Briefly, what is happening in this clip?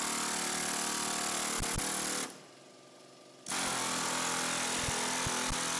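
Pneumatic air hammer with a chasing tip, hammering bronze sheet in repoussé work: a loud, continuous rapid hammering of the tool against the metal.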